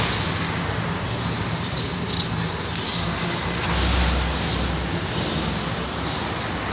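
Pages of a paperback book being flipped by hand, paper rustling and flicking, with a low thump of the book being handled about halfway through over a faint low hum.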